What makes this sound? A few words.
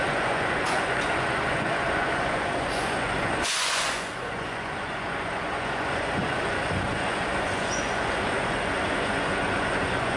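truck engine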